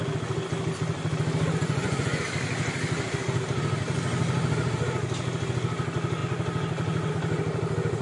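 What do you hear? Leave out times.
A motor vehicle's engine running steadily close by, likely a motorcycle, with street traffic sounds around it.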